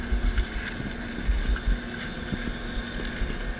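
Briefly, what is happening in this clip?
Chairlift machinery humming steadily with a thin high whine, while skis and poles click and scrape on packed snow now and then.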